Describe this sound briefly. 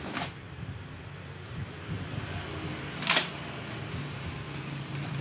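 Bundles of fire-extinguisher hoses with metal end fittings being handled in a cardboard box and set down, giving about four sharp clacks among light rustling, over a steady low hum.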